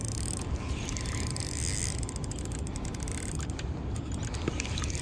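Spinning reel's ratchet and drag clicking in spurts while a hooked queenfish is played, over a steady low rumble.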